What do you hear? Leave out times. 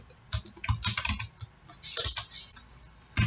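Typing on a computer keyboard: irregular keystrokes in short runs with brief pauses, a couple of louder key clacks late on.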